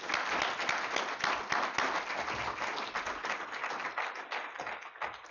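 Audience applauding, starting at once and tapering off over the last couple of seconds.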